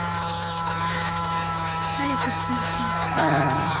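Electric lint remover (fabric shaver) running with a steady buzzing hum as its rotating blade head is passed over a knitted sweater, shaving off the pills and fuzz.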